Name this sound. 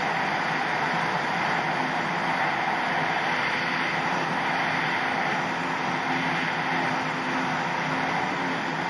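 jet ski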